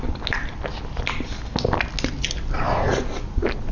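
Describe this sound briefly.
Close-miked chewing of a mouthful of soft cream cake, with many short sharp mouth clicks throughout.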